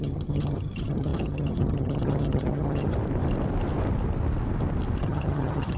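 Steady low wind and road rumble on a bike-mounted action camera's microphone as the bicycle rides along, with frequent light rattles and clicks from the shaking camera mount and bike. Car traffic runs on the road alongside.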